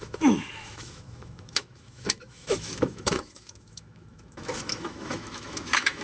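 Hand-tool and parts-handling noise under a car's hood: a short squeak about half a second in, then scattered metallic clicks and clinks as a wrench works a line fitting, and near the end a stretch of rustling and knocking as parts are handled and pulled.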